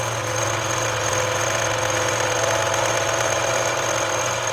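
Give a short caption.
Benchtop milling machine running steadily with a router bit in its drill chuck slowly cutting dovetails into brass, an even whine with a high, thin tone over the motor hum.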